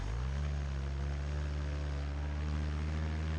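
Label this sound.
paramotor engine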